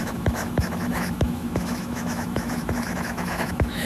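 A stylus writing by hand on an iPad's glass screen: about a dozen light, irregular taps and clicks as the words are written.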